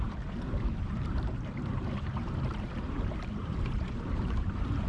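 Steady wind rumble on the microphone with water moving against a kayak hull.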